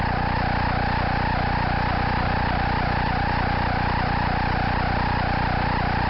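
Loud electrical buzz and interference from a malfunctioning onboard camera's audio, with a low hum and a warbling whine that repeats a few times a second.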